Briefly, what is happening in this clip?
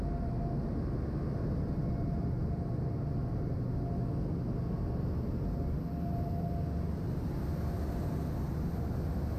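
A ship's engines run steadily under way, a loud low rumble mixed with the rush of churning wake water.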